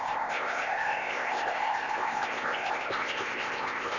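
Audience applauding steadily, with long whooping cheers over it in the first three seconds.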